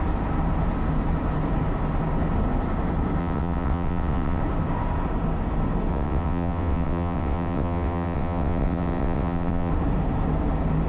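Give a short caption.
Steady running noise of an SJ InterCity passenger train at speed, heard from inside its rear coach: an even rumble of wheels on the rails, without breaks or regular rail-joint clicks.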